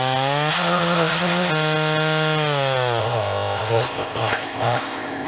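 Homelite Super XL Automatic two-stroke chainsaw running at high revs as it cuts through a log, its high-speed carburetor needle freshly adjusted. The pitch climbs about half a second in, holds, and sags around three seconds in. Near the end the throttle is blipped up and down several times in quick succession.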